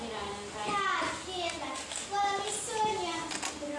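A child speaking.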